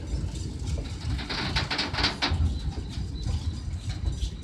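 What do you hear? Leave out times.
Loaded freight train's boxcars, grain hoppers and tank cars rolling past, with a steady low rumble of wheels on rail.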